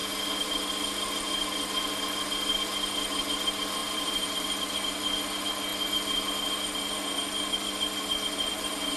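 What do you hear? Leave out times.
Holzmann ED 750 FDQ metal lathe running with a steady motor and gear hum while a carbide insert tool turns a stainless-steel tube dry, without cutting oil.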